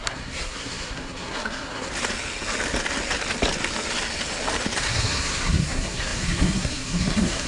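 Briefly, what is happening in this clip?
Trek Fuel EX 7 mountain bike rolling over a wet, muddy trail: tyre noise and rattling of the bike.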